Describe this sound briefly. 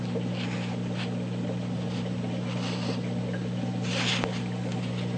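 Steady electric hum of a saltwater aquarium's pump, with a few brief faint trickling water sounds over it.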